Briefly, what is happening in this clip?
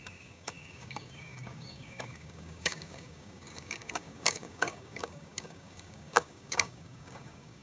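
A myna pecking at crickets, its bill striking sharply and irregularly on the netting, the insects and the plastic cup. A few short bird chirps come in between the pecks.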